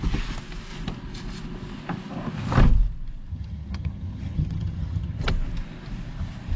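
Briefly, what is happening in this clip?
Rear glass window of a truck camper shell being pulled down and shut from inside.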